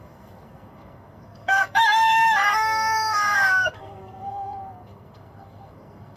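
A rooster crows once, about one and a half seconds in: a short first note, a break, then a long held call lasting about two seconds that stops abruptly, trailing off faintly after.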